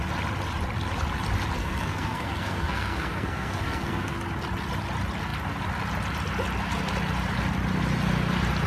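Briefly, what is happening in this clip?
Muddy floodwater rushing steadily along a swollen channel, with a low rumble underneath.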